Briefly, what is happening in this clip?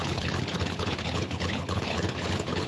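Drag-racing car engines running loud: a dense, steady rumble.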